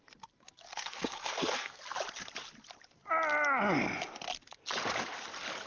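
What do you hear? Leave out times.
Water splashing at a boat's side as a big red snapper thrashes at the surface while it is unhooked and released.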